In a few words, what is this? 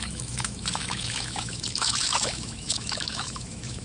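water splashing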